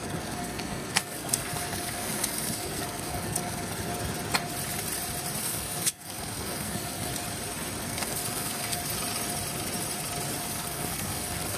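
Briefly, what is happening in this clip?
Centrifugal spinner basket full of freshly made screws spinning fast: a steady whir with a faint steady whine, and scattered sharp clicks.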